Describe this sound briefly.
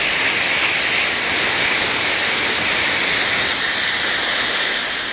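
Tokaido Shinkansen high-speed train passing at speed: a loud rushing noise with a steady high whine.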